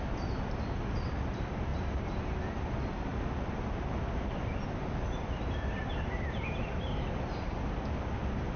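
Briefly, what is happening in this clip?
Forest ambience: scattered faint bird chirps over a steady low rumble and hiss.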